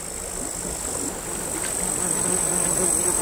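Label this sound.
crickets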